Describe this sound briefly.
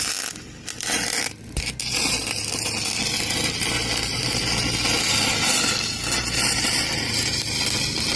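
Wire-feed welder arc crackling steadily as a bead is laid on metal square tubing.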